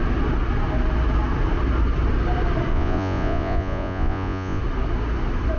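Seoul Subway Line 8 train running, heard from inside the passenger car: a steady, deep rumble of wheels on track.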